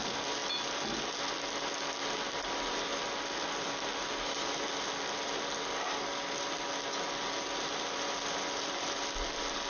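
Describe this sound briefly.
Eggs frying in hot oil in a non-stick wok with onions and cherry tomatoes, a steady crackling sizzle, over a steady hum.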